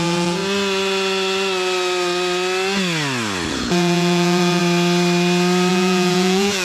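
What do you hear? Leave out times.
Two-stroke chainsaws running at full throttle, ripping a white pine log lengthwise.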